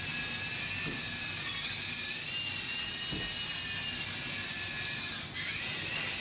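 Small radio-controlled toy helicopter's electric motor and rotor whining steadily, the pitch drifting up and down with the throttle; near the end it briefly dips and then picks up again.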